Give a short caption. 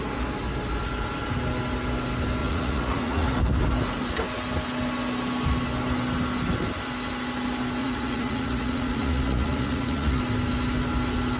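Bus engine running steadily with a low rumble and a constant hum, broken by a few short knocks.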